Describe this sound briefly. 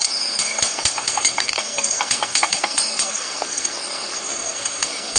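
Hand hammer beating a leaf-spring steel cleaver blade on a small steel anvil block.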